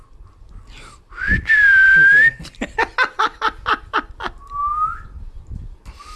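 A person whistling to a baby: one loud whistled note about a second long that dips in pitch and comes back up, then a short burst of quick laughter, then a brief rising whistle.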